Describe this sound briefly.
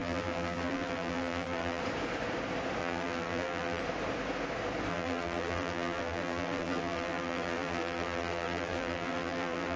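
JWF1562E ring spinning frames with compact spinning units running in a mill: a steady, loud mechanical din with a constant hum.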